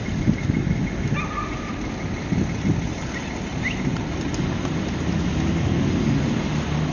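Steady outdoor hum of a city square: distant traffic and people murmuring, with a couple of short faint bird chirps about one and a half and four seconds in.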